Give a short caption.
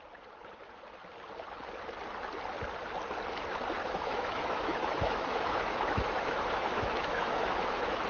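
Steady rush of water splashing from pool wall spouts into the water.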